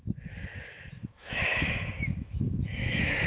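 A walker breathing audibly, three breaths about a second apart, over a low, uneven rumble of wind on the microphone.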